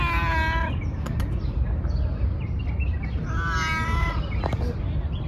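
Cat meowing twice: two drawn-out meows about three and a half seconds apart, over a steady low rumble.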